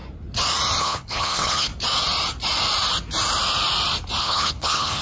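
Aerosol spray can of primer surfacer hissing in about seven short sprays, each half a second to a second long with brief breaks between, laying a light coat over a board repair.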